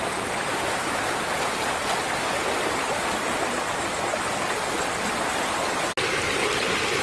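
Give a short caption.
Steady rush of flowing stream water.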